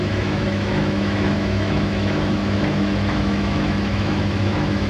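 Siemens Siwamat IQ 716 front-loading washing machine running with its drum turning a load of laundry: a steady motor hum, one low tone pulsing evenly, over an even noise.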